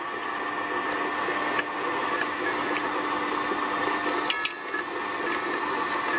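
Electric winch motor and its reduction gearing running steadily with a constant whine, turning the steel wire rope drum, with light clicks every second or two.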